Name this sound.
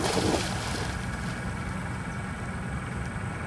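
dog splash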